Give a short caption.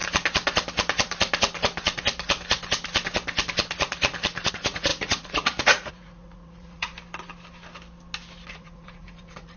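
A deck of oracle/tarot cards being shuffled by hand.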